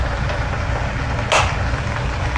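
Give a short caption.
Wooden spoons stirring and tossing penne with meat sauce in a large metal pan, scraping through the pasta, with a few sharp knocks of a spoon against the pan. A steady low rumble runs underneath.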